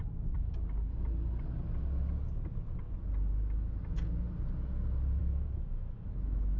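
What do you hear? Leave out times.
Mercedes-Benz Atego truck's diesel engine and road noise heard inside the cab while driving: a steady low rumble whose engine note drifts up and down with speed. A few sharp clicks come through at irregular moments.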